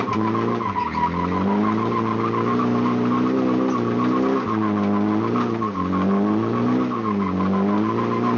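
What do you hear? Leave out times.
Nissan Silvia S14's SR20 four-cylinder engine, heard from inside the cabin, revving hard with its pitch swinging up and down as the car is drifted, over a steady tyre squeal.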